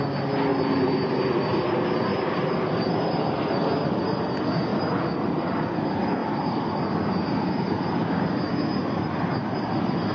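Sikorsky S-64 Skycrane helicopter running on the ground with its twin turboshaft engines and main rotor turning: a loud, steady rush of engine and rotor noise under a constant high turbine whine.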